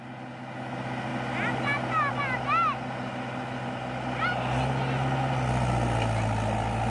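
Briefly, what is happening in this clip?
Mahindra 575 tractor's diesel engine running hard under load.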